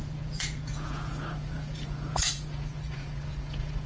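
Liner-lock folding knife with titanium handles being worked open and shut: three short, sharp clicks of the blade snapping and locking, the loudest about two and a half seconds in.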